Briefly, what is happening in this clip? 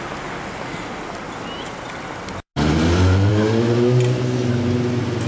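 Steady outdoor traffic noise.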